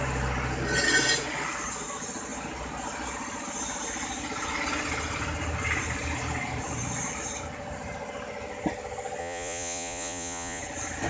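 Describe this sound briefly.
Sharp hammer blows and metal clinks as a small tyre is worked onto its steel wheel rim with a sledgehammer and tyre lever.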